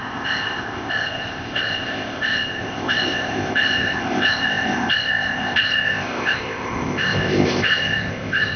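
Amtrak ACS-64 electric locomotive pulling into a station and passing close, its bell striking about every two-thirds of a second and a motor whine falling in pitch as it slows. Near the end the rolling rumble of the passenger coaches going by grows louder.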